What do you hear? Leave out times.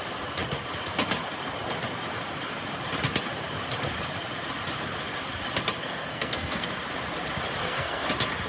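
Miniature railway train running along narrow-gauge track: a steady rumble of wheels on the rails.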